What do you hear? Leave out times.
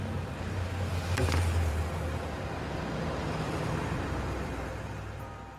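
Low, steady rumble of street traffic.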